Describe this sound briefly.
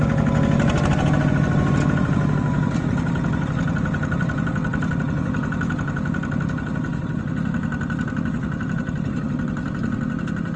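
Kubota two-wheel walking tractor's single-cylinder diesel engine running steadily as it pulls a trailer.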